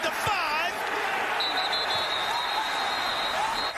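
Stadium field audio: a noisy crowd with voices, and a referee's whistle blown in one steady blast of about two seconds, starting a little before halfway, marking the tackle that ends the run.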